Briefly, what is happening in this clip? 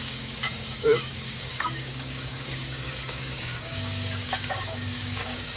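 Strips of flank steak sizzling on a hot Blackstone flat-top griddle as sauce is poured onto them.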